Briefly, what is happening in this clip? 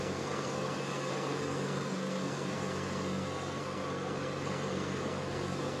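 TYM T264 compact tractor's diesel engine running steadily at working speed while it drives and pulls a 5-foot PTO finish mower cutting grass.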